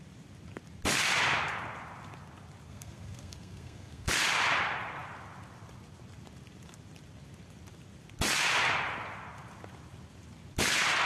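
Four suppressed shots from a Saiga-410 shotgun firing supersonic rounds, a few seconds apart, each fading out over about a second.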